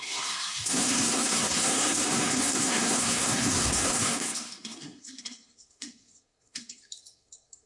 Sound effects > Objects / House appliances
Shower Turning On / Off
Turning my shower on and off. Recorded on Zoom H6 and Rode Audio Technica Shotgun Mic. I attempted to fix the background noise using Adobe Audition, which is why it sounds like its missing some frequencies.
Water, Bath, Dripping, Tap, drain, Bathroom, Shower